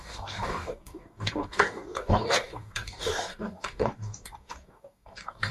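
Close-miked eating by hand: wet chewing and mouth smacks mixed with fingers squishing rice and curry on a plate, in irregular clicks and smacks.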